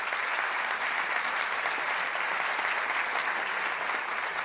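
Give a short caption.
Audience applauding: a few scattered claps.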